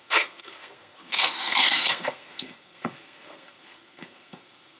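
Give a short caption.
Stiff glue brush scrubbing back and forth through wood glue on a piece of cardboard.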